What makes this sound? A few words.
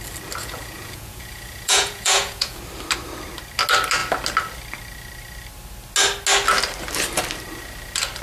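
ratchet wrench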